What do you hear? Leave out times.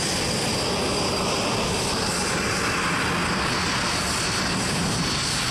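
Panavia Tornado's twin RB199 turbofan engines whining at taxi power.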